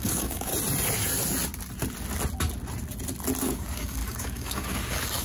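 Clear plastic wrapping crinkling and tearing as it is pulled off a new headlight assembly, loudest for about a second near the start, then in scattered crackles.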